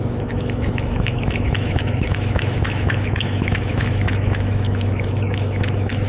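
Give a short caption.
A domestic cat lapping milk close to the microphone.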